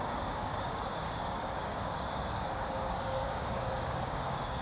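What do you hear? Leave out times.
Steady woodland background noise with a faint, continuous high insect drone running through it.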